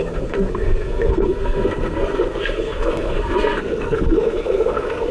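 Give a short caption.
Muffled underwater sound of a swimming pool picked up by a submerged camera: churning water and crackling bubbles as a golden retriever and a swimmer paddle past.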